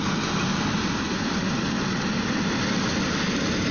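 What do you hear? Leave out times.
Claas Lexion 460 combine harvester running at working speed while cutting oilseed rape: a steady drone of engine and threshing machinery.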